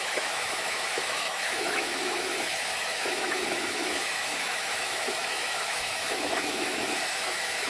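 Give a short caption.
Bathroom sink tap running steadily while a face is rinsed by hand.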